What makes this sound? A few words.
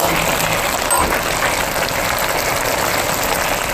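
simmering pot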